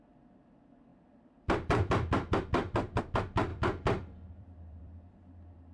Sound effects > Objects / House appliances
desk-bang
I bang my desk a few times. you can subtly hear the spring on my micro-arm a little bit. recorded on a M-audio uber mic
bang, desk, slam, smack